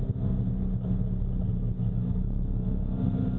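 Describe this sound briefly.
Nissan 240SX race car's engine at racing speed, heard on board: its pitch climbs through the revs and drops back several times as the car accelerates, lifts and shifts.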